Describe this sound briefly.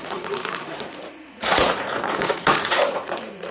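A hard plastic ball rolling and clattering around the enclosed circular track of a cat toy as a kitten bats at it through the openings, in bursts of rattling with short pauses.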